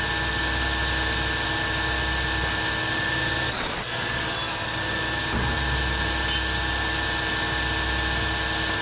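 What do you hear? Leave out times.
A handheld electric power tool runs steadily with a constant high motor whine.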